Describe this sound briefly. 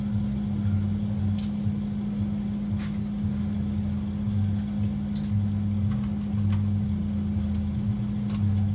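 A steady low hum with a wavering lower drone, and scattered light clicks of hand tools on the transmission oil pan bolts.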